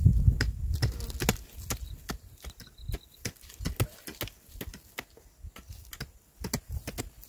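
Small hand hoes chopping into dry hillside soil to dig planting holes: a quick, irregular series of sharp strikes, several a second.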